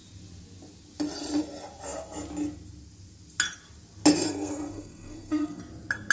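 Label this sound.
spoon and pan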